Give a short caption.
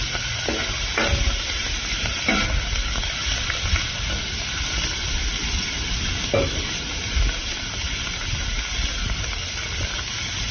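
Shrimp sizzling in butter on a flat-top griddle, with a spatula scraping and tapping on the griddle now and then.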